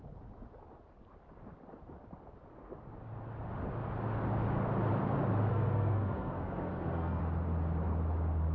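Rain and wind noise at first. From about three seconds in, a Yamaha outboard motor runs as the small boat moves, growing louder with a steady low hum whose pitch shifts a few times and drops lower near the end.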